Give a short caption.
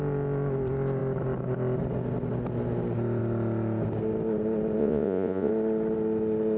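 Yamaha MT-09 three-cylinder engine through a Yoshimura R55 slip-on exhaust, heard from the rider's seat while cruising.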